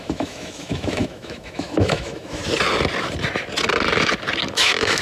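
A picture book's page being turned by hand: paper rustling and sliding, with a sharp knock about two seconds in from the book being handled.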